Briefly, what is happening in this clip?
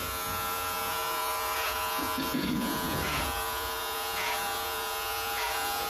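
Electric hair clipper running with a steady buzz as it cuts hair over a comb.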